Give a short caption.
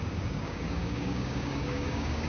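Road traffic at a roundabout.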